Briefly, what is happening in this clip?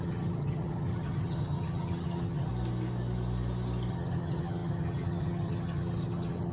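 Aquarium filter or pump running: a steady low electrical hum with water bubbling and trickling over it.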